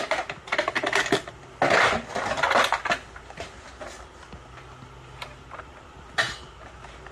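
Metal latches of an aluminium game case clicking open, followed by a louder clatter of the lid being lifted and the loose game pieces and bags inside rattling; a few scattered clicks near the end.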